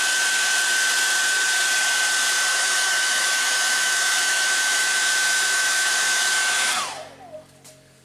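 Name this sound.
hair dryer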